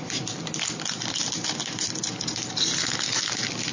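Foil wrapper of a 2012 Bowman baseball card pack crinkling as it is picked up and handled, then starting to tear open, in a run of sharp crackles that get busier near the end.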